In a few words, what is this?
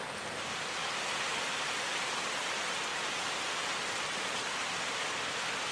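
stream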